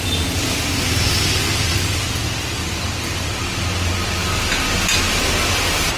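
A steady low hum of background noise, with a short clink about five seconds in as a small ceramic sauce bowl is set down on the table, and a fainter click about a second later.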